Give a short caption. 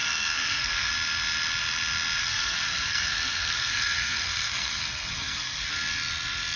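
Electric Oster hair clippers running with a steady buzz while shaving a man's head down to short stubble.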